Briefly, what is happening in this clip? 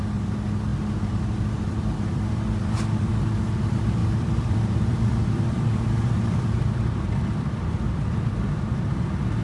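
VW Passat B2's 1.6-litre four-cylinder diesel running on straight sunflower cooking oil, heard from inside the cabin while driving: a steady engine drone over road rumble.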